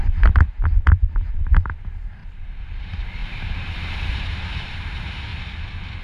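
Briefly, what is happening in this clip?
Rushing wind on the microphone of a paraglider pilot's camera during launch.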